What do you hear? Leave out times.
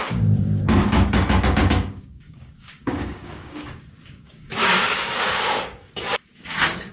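Ceramic wall tiles being pressed and slid into tile adhesive by gloved hands, making short scraping and rubbing strokes.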